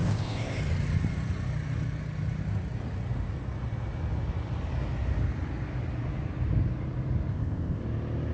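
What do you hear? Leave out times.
Road traffic: motor vehicle engines running steadily.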